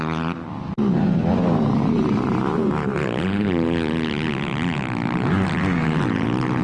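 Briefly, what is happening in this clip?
Motocross dirt-bike engines revving hard, the pitch climbing and falling again and again as riders accelerate, shift and back off around the track.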